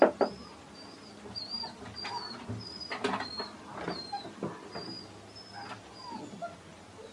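Kittens scuffling and tumbling in a wire cage: a few sharp knocks, the loudest pair just under half a second in, with faint soft movement. Behind this, a steady series of short, high chirps repeats about twice a second.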